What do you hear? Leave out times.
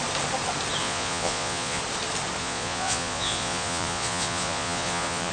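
Mixed flock of backyard hens (Rhode Island Red, Welsummer, Partridge Rock and Golden Laced Wyandotte) clucking softly as they feed.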